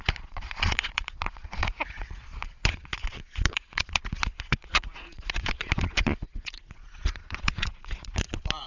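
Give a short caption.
Seawater sloshing and splashing against a surfboard-mounted camera as the board is paddled, with many sharp knocks and a low rumble of water buffeting the microphone.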